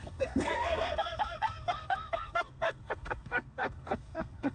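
High-pitched laughter: a fast, unbroken run of short 'ha' pulses, about five a second, starting about half a second in.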